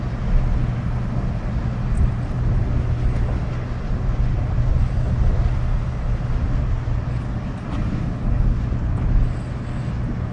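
Wind buffeting the microphone outdoors: a steady low rumble that rises and falls, with no siren tone.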